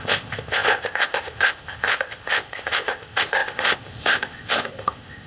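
Hard cassava (tapioca) root being sliced into thin chips on a hand-held metal chip slicer over a wooden board. It makes quick rasping strokes, about three a second, which stop a little past four and a half seconds in.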